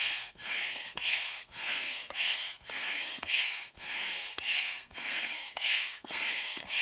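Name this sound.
hand pump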